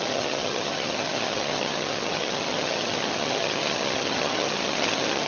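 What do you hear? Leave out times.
Skyranger microlight landing.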